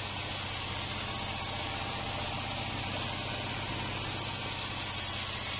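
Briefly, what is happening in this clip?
Vertical band sawmill running steadily: motor and band blade hum with a hiss of sawing as waru (sea hibiscus) wood is fed through.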